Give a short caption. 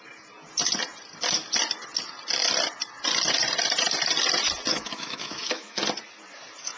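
Two metal-wheeled Beyblade spinning tops, Lightning L-Drago 100HF and Rock Aries ED145B, clashing in a plastic stadium: sharp clacks at irregular intervals.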